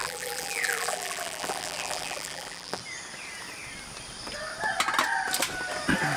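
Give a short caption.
Clinks and knocks of stainless steel camp cookware being handled at a portable butane stove.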